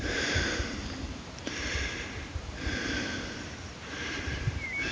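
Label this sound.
breathing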